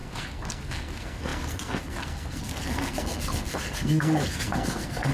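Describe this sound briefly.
Footsteps scraping and shuffling on the ground.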